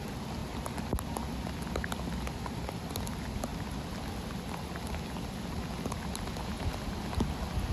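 Steady rain falling, with scattered sharp taps of drops striking close by, one louder just over half a second in.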